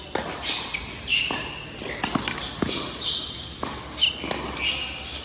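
Tennis rally on an indoor hard court: a string of sharp knocks as the ball is struck by the rackets and bounces on the court, with short high squeaks of shoes on the court surface between them.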